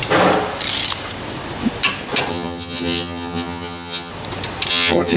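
Socket ratchet clicking in short, irregular runs, with light metal clinks, as it is worked onto a brake caliper bracket bolt.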